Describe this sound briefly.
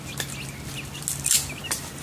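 A short rustle of leaves.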